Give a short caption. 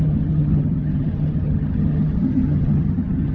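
Steady low rumble of wind buffeting a handlebar-mounted camera's microphone, mixed with bicycle tyre noise on asphalt, while riding at speed.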